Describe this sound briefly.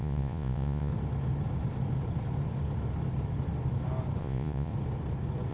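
Cummins ISL9 diesel engine of a NABI 40-SFW transit bus heard from on board, running steadily with no change in pitch throughout.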